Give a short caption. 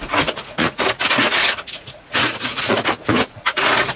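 Small makeup items and plastic containers being handled and set down while a vanity drawer is sorted, in irregular bursts of rustling and clicking with short pauses between.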